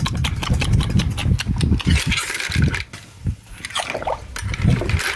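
Broth in a pot of clam tinola sloshing and dripping, with scattered sharp clicks and clinks of clam shells and utensils; it quietens briefly past the middle.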